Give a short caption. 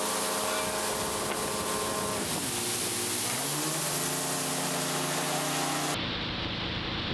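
Motorboat engine running under load while towing, with wind buffeting the microphone.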